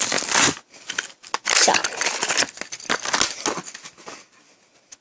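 Crinkling and tearing of a Hot Wheels car's cardboard-and-plastic blister pack being opened by hand, in irregular bursts with a sharp snap about three and a half seconds in, dying away near the end.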